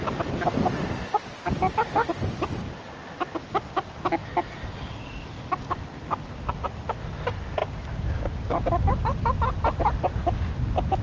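Backyard chickens (silkies and a Wyandotte) clucking in many short, soft notes while they peck at treats on the ground.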